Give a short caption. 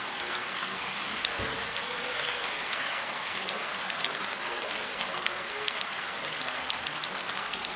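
HO scale model freight train running past.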